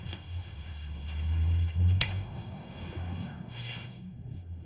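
Handling noise as the pencil and drawing paper are moved: a sharp click about two seconds in and short rustles near the end, over a low steady hum.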